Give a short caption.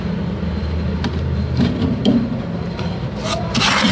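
Thick freezer frost being scraped with a plastic scoop.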